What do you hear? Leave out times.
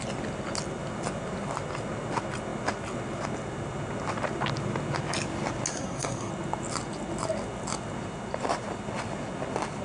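Close-miked mouth chewing chicken biryani eaten by hand: wet chewing with many small, irregular clicks and crunches.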